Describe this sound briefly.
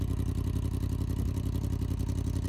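Yamaha MT-10's 998 cc crossplane inline-four idling steadily, exhausting through a de-cat link pipe.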